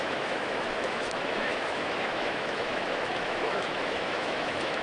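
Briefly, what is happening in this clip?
A small creek in high, fast spring runoff, its water rushing past in a steady, even roar.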